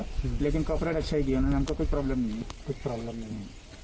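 Only speech: a man talking, which trails off a little after three seconds, over a steady low rumble.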